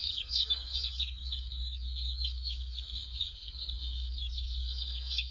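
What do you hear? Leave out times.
A brooder full of baby meat chicks peeping nonstop, a dense chorus of short, high, falling cheeps, over a steady low hum.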